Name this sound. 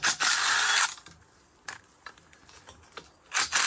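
cordless driver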